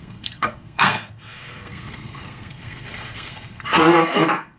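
A man sneezing into a tissue near the end: one loud voiced burst that falls in pitch. It follows a couple of short sharp catches of breath and a stretch of breathy hiss. The sneeze is brought on by very spicy food.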